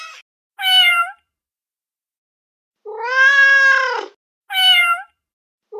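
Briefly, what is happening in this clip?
Domestic cat meows played back one after another from a cat-sounds app.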